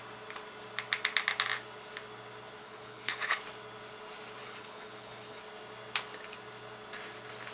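A hot glue gun being worked against a plastic model railcar: short clusters of light clicks and ticks, the busiest run about one to one and a half seconds in, over a faint steady hum.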